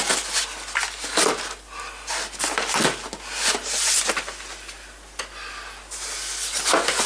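Cardboard boxes being rummaged through and lifted out of a larger carton: rustling and scraping of cardboard with scattered sharp knocks, a few of them louder, the clearest about one and a half seconds in, three seconds in and near the end.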